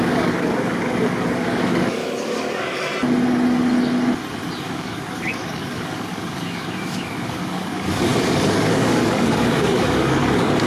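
Ambulance and fire truck engines running amid outdoor street noise, with a steady hum in some stretches. The sound changes abruptly several times where the footage is cut.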